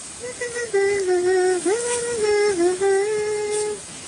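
A young woman humming a tune with her mouth closed: a string of held notes that step up and down, with one quick slide upward midway. It starts about half a second in and stops abruptly just before the end.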